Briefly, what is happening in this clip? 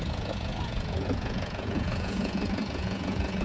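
Longtail boat engine running steadily, heard from on board, with wind and water noise over it.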